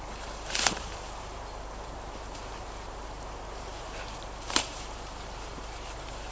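Fern stems snapping as fronds are picked by hand: two sharp snaps, about half a second in and again near four and a half seconds in.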